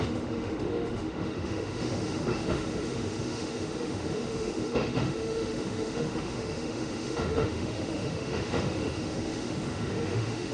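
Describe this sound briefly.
E257 series electric train running at speed, heard from on board.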